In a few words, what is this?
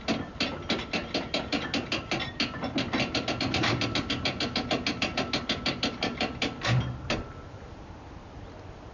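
crossing bell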